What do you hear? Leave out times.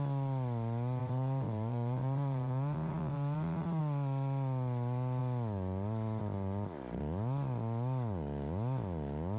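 Old 1970s Jonsered two-stroke chainsaw engine running at high revs, its pitch dipping and rising repeatedly.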